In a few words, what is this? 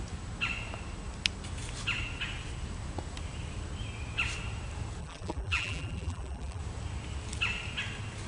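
animal call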